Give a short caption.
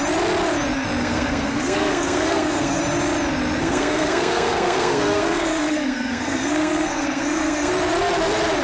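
Brushless motors and propellers of a 3S FPV racing quadcopter, picked up by its onboard camera: a loud, steady buzzing whine whose pitch wavers up and down constantly as the throttle changes.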